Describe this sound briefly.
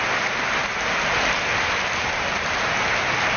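Heavy rain falling steadily on a paved street, an even, unbroken hiss.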